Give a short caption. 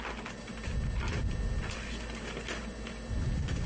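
Inflated latex modelling balloons squeaking and rubbing as hands bend and twist them into shape, in a string of short squeaks.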